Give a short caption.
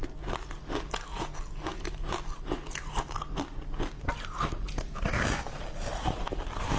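A person biting and chewing a slab of passion fruit ice: dense, continuous crunching and crackling, with a few louder bites now and then.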